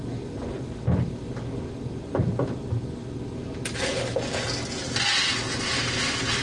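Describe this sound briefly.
Clicks and knocks of a glass rice jar and its lid being handled and opened.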